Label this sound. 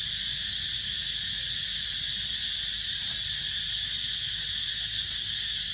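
insects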